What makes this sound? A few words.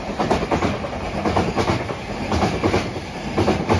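freight train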